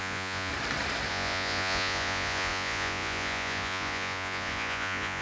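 Hornby Live Steam model locomotive Papyrus running along the track with its coaches: a steady hiss of live steam mixed with wheel-on-rail noise, swelling a little about one and a half seconds in.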